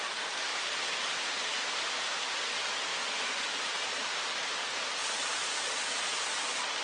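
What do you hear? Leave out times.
A steady, even rushing noise, like running water.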